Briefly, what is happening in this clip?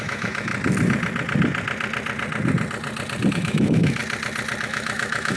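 Hatz diesel engine of a Dnepr motorcycle idling steadily, left running to cool down.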